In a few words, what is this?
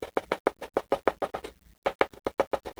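knife chopping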